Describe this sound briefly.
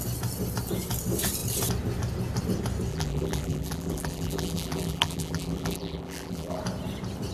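Steel kitchen knife blade being sharpened by hand on a wet waterstone: quick back-and-forth strokes of steel scraping across the stone.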